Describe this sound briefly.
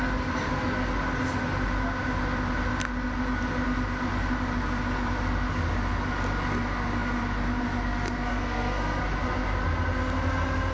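Euskotren 300-series electric train heard from inside the car as it pulls away, its traction motors giving a whine that rises slowly in pitch as it picks up speed. Under it runs a low rumble of the wheels on the track, with a few sharp clicks.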